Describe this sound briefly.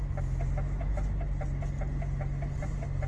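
DAF XF95 truck's six-cylinder diesel engine pulling steadily at low revs, held back by the traction control as the drive wheels slip.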